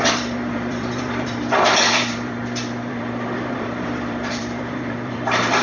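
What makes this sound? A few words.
ice dispenser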